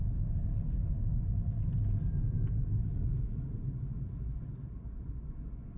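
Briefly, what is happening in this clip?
Steady low driving rumble inside a Toyota C-HR's cabin on the move.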